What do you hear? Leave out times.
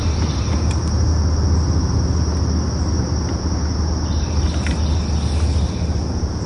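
Steady high drone of insects such as crickets.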